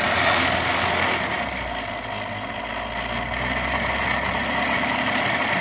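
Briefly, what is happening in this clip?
3D-printed rotor of a hall-sensor-driven pulse motor spinning, making a loud, continuous rattling racket with a steady whine over it.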